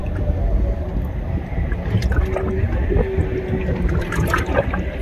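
Water gurgling and lapping against a boat's hull, over a steady low rumble.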